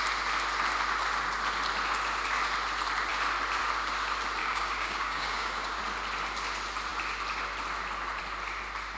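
A small seated audience applauding, the clapping slowly thinning and dying away near the end.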